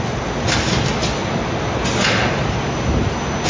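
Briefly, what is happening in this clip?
Vertical form-fill-seal pouch packing machine for shisha tobacco running its packing cycle.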